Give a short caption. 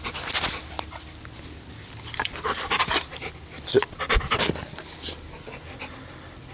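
Dog panting.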